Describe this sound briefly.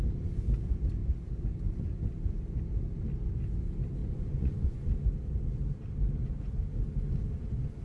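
Car driving along a wet mountain road: a steady low rumble of road and engine noise.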